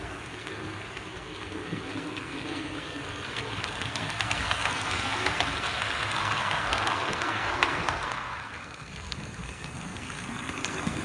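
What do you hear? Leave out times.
Model railway trains running on the layout's track: a steady hiss and rumble of small metal wheels on rails with motor hum, swelling as trains pass close and fading between.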